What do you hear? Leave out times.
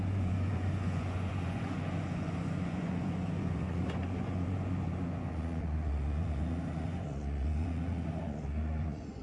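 Doosan DX225LCA excavator's diesel engine running under load, its low drone shifting as the arm and bucket work.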